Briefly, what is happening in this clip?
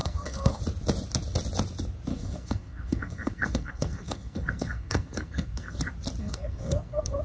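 Domestic chickens clucking softly now and then.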